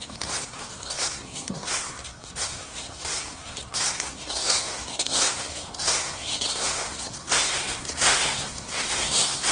Leaves are falling and lie thick after a spectacularly colourfull autumn. Mostly these are yellow lime leaves but later the drier crackles are from brown maple and poplar leaves.
Berlin, Germany